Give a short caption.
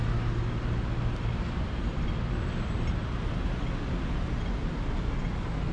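Road traffic at a busy city intersection: car and van engines running close by, with vehicles passing.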